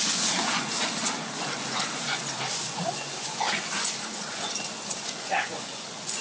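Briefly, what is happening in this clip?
Two dogs play-wrestling, with short whimpers and scuffling.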